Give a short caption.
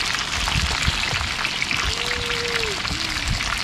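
Hot cooking oil sizzling and crackling steadily as food deep-fries in it.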